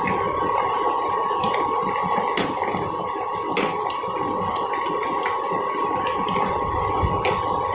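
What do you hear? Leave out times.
Curry gravy simmering and bubbling in a pan around pumpkin-flower fritters as a spatula stirs them, with a few sharp taps of the spatula against the pan. A steady high tone sounds in the background.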